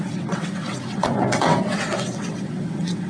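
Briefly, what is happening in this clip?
Glass Erlenmeyer flask of hot agarose solution handled in a microwave oven.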